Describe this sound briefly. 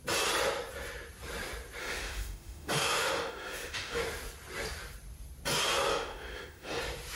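A man breathing hard from exertion.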